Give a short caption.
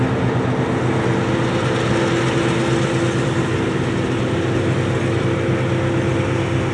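Claas Lexion 670 combine harvester cutting barley, its engine and threshing machinery running with a steady hum of several held tones over a rushing noise. It grows steadily louder as the machine comes close.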